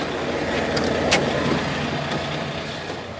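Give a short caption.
Volvo VNL670 semi truck's diesel engine idling, a steady noisy rumble.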